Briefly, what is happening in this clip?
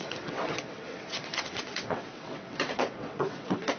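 Yu-Gi-Oh trading cards being handled and shuffled on a playmat: an irregular scatter of soft clicks and snaps.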